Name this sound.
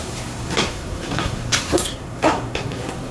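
knocks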